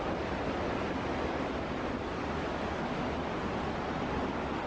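Fast mountain river rushing over rocky rapids close below: a steady roar of white water.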